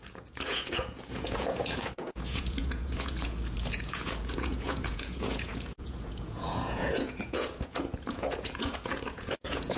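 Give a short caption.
Close-miked chewing and biting, with crunching from fried, breaded snacks and softer wet chewing of corn cheese and tteokbokki rice cakes.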